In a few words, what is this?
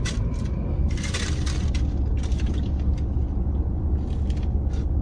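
food wrapper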